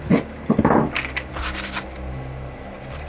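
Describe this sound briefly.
Handling and wiping a plastic DVD drive carriage with a paper towel.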